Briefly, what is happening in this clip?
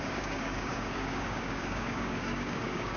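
Heavy diesel engines of a big farm tractor and an articulated lorry running steadily.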